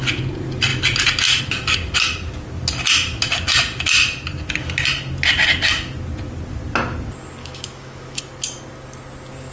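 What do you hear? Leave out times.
Small steel lock parts being handled and fitted by hand with pliers.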